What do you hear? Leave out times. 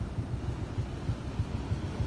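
Wind buffeting a chest-mounted phone's built-in microphone on a moving bicycle, over street traffic.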